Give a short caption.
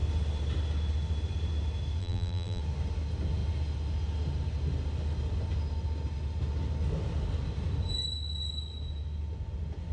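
Freight train passing.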